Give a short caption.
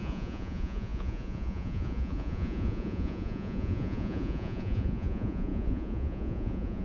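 Airliner cabin noise on final approach: a steady engine and airflow rush with a faint high whine.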